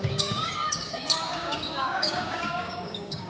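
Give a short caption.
Basketball game in an echoing sports hall: a ball bouncing on the court, sneakers squeaking and indistinct shouts from players and spectators.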